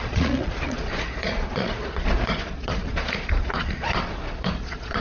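Metal spoon stirring a thick squash and cauliflower mash in a casserole dish, knocking against the dish in a string of sharp, irregular clicks, about two a second.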